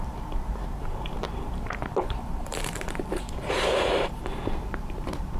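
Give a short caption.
Close-miked biting and chewing of a frozen purple ice cream bar on a stick: scattered crunchy clicks.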